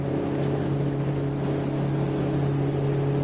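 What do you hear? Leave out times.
Ferry boat's engine running steadily while under way: a low, even drone.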